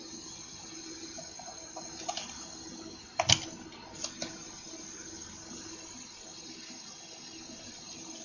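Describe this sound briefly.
Soldering-iron tips working solder out of circuit-board through-holes: a few short sharp clicks of metal on the board.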